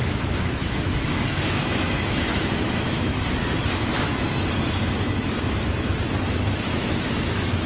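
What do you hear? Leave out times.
Double-stack container well cars of a long intermodal freight train rolling past: a steady, loud rumble and clatter of steel wheels on the rails.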